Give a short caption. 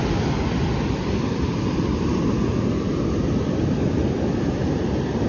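Ocean surf breaking on a beach: a steady, unbroken roar.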